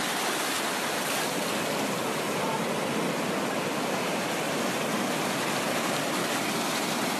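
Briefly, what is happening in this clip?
Sea surf breaking and washing over the shallows in a steady rushing hiss.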